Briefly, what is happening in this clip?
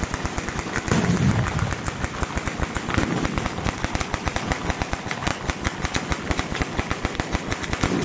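Bolognese-style ground battery fireworks firing: a rapid, unbroken barrage of firecracker reports.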